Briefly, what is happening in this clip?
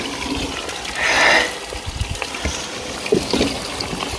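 Oil sizzling and bubbling in a kazan as a batch of potato fries deep-fries, a steady low hiss.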